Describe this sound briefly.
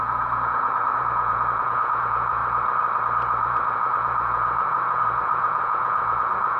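Märklin DB class 216 diesel locomotive model's sound decoder playing the engine start-up through the model's small speaker.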